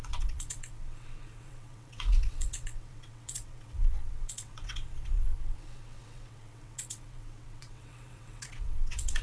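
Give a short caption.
Computer keyboard keys and mouse buttons clicking in irregular short runs, some strokes with a dull thump, over a steady low hum.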